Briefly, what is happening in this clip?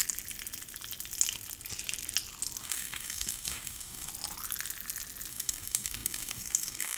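Play-Doh Slime mixed with strawberry Pop Rocks being squeezed and stretched by hand close to a microphone: dense fine crackling and popping with sticky squishing.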